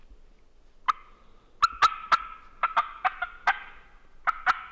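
Wild turkeys gobbling in the woods: loud, sharp runs of gobble notes, the first starting about a second in, a second run near the end. The hunters take the birds to be angry at each other.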